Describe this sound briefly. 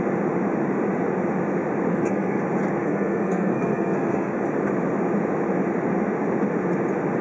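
Steady cabin noise inside an Airbus A320 taxiing after landing, its engines at idle: an even rush with a low steady hum underneath.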